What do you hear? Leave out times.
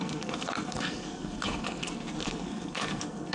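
Cooked crabs' hard shells clicking and clattering against each other and the cookware as they are handled.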